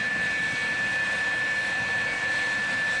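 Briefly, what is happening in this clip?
F-4F Phantom II's J79 turbojet running steadily on the ground: a constant high whine over a steady rushing noise.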